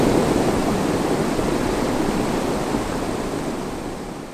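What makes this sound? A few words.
ocean surf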